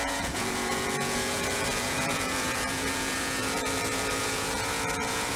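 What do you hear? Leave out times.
TA2 race car's V8 engine heard from inside the cockpit at racing speed.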